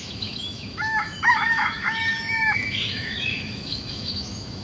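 A rooster crowing once, starting about a second in: a few short notes and then a long held one, with small birds chirping around it.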